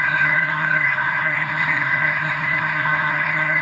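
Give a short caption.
Electric motor and propeller of a Skywalker V3 FPV wing, heard from the camera mounted on the plane. It runs at a steady throttle in cruise, a constant whine with several steady tones that never change in pitch or level.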